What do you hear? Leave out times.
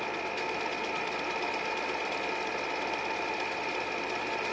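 8 mm film projector running steadily: an even mechanical whir from the motor and film drive, with a constant high whine over it.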